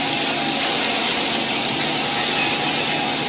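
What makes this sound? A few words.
toy bulldozer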